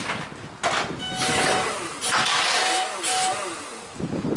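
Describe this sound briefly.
Forklift driving with a load, rattling and clanking.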